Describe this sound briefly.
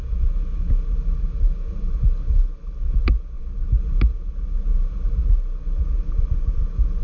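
Low, steady rumble of water heard through a submerged camera in a fish hatchery tank.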